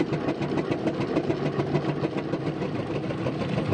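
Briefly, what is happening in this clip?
Vintage steam engines running: a steady, fast mechanical clatter.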